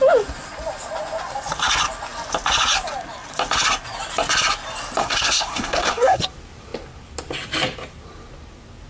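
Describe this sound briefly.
Kitchen knife slicing through sushi rolls and knocking on a wooden cutting board.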